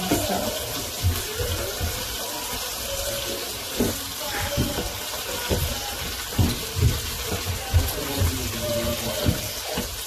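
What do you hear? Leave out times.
Chicken breast pieces sizzling steadily on a hot electric grill pan, a wet hiss as the meat gives off a lot of water. A few short clicks of the tongs against the pan as the pieces are turned.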